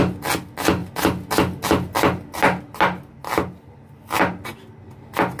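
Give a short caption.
Wide-bladed kitchen knife chopping a red onion on a wooden cutting board.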